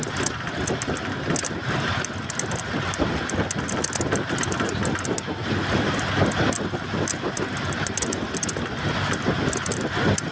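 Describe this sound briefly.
Steady running noise of a vehicle driving across the Jamuna Bridge, heard from on board: engine and rolling noise with many quick, irregular rattles and clicks.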